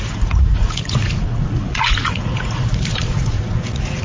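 Lake water sloshing and trickling, with light splashes and small knocks and a sharper splash or knock about two seconds in.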